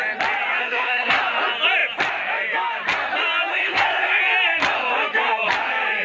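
Crowd of men doing matam, beating their chests in unison: sharp slaps at a steady beat, about one a second, seven in all, over many men's voices shouting and chanting together.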